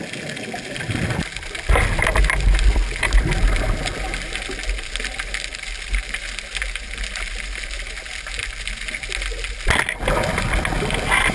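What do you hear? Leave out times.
Muffled underwater noise heard through a GoPro's waterproof housing.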